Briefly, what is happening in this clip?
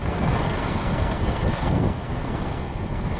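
Wind rushing over the camera microphone together with the hiss and scrape of skis sliding on packed snow during a downhill run. The noise is steady and loud.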